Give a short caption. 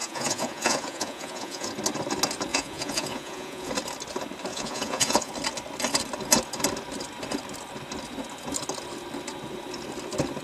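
Underwater, a dense irregular crackle of clicks and taps from crabs working at the bait and climbing the wire mesh of a crab trap.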